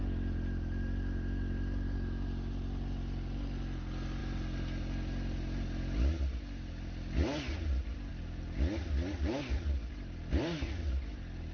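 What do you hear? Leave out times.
2021 Suzuki GSX-S750's inline-four engine idling through its stock exhaust.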